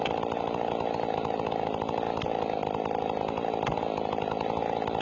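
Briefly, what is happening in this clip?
Gasoline chainsaw running in a felling cut through a large tree trunk. Its revs swing up and down.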